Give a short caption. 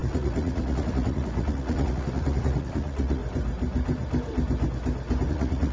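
TVS Star City motorcycle's single-cylinder four-stroke engine idling steadily while its idle speed is set at the carburettor idle screw.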